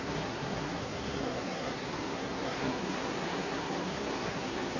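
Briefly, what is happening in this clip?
The Yangtze River in flood, its muddy white water churning through narrow rapids: a loud, steady rush.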